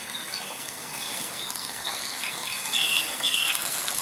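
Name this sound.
stream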